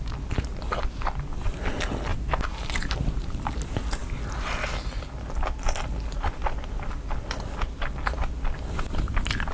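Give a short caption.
Close-miked chewing and biting of a person eating fried rice and chicken by hand, with many short mouth clicks all the way through.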